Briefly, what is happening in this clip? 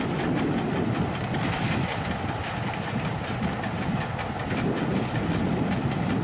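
Heavy snow-clearing trucks working through deep snow, a plough truck and a truck-mounted rotary snowblower: a steady, dense mechanical rumble of truck engines and the blower churning and throwing snow.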